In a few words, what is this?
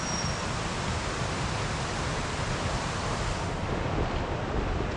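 stream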